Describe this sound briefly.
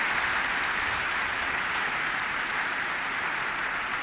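Audience applauding: many people clapping in a steady, dense patter that slowly eases off.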